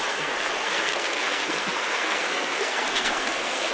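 Shallow stream running steadily, an even rush of flowing water.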